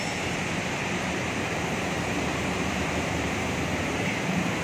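Steady rushing workshop background noise with a faint low hum, as from fans or machinery running in the shop.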